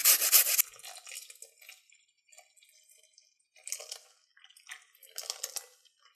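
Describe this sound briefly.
Raw potato grated on a flat hand-held metal grater.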